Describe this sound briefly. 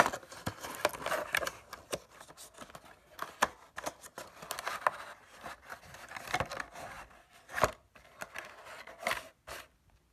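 Cardboard box and clear plastic blister packaging being handled and slid apart by hand: rustling, scraping and crinkling with many sharp clicks and taps.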